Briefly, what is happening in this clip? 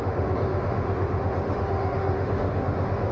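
Class 742 diesel-electric locomotive running steadily under load while hauling a freight train, heard from the driver's cab.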